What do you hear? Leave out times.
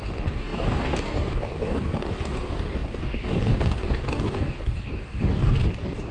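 Mountain bike rolling fast over a rooty dirt singletrack: a continuous rumble with rattles and small knocks from the tyres and frame, mixed with wind buffeting the camera's microphone.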